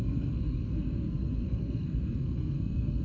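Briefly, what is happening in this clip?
Cabin noise inside a Boeing 737-700 on its descent to land: a steady low rumble of CFM56-7B turbofan engines and airflow, with a faint steady high whine over it.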